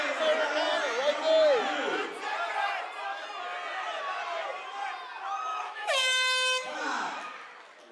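Cageside crowd and corners shouting, then about six seconds in a single air horn blast, under a second long, as the round clock runs out, marking the end of the round.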